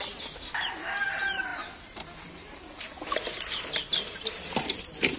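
Chickens clucking, with one drawn-out call lasting about a second near the start, over light taps and scrapes of fish pieces being handled.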